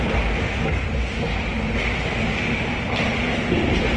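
Ice hockey play heard up close from behind the goal: skates scraping and carving the ice and sticks clacking, over a steady low rumble of rink noise.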